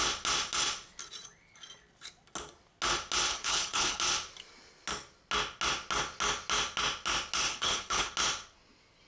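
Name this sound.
hammer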